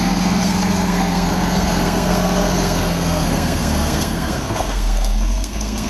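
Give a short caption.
Caterpillar D7 crawler dozer's diesel engine working under load as the blade pushes earth and brush. Its pitch sags and recovers several times, with a high whine over the engine.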